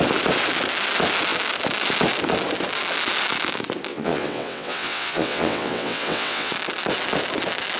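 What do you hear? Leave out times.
Zena Kracherblitz firework cake firing shot after shot, each burst breaking into crackling.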